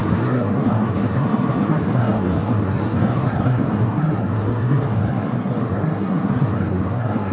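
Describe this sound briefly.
Steady, loud roar of cyclone-driven surf, wind and heavy rain.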